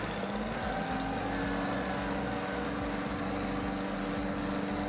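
Briggs & Stratton single-cylinder 3.75 hp walk-behind lawn mower engine running steadily at speed, with no one touching it. It is running again on a newly replaced ignition coil.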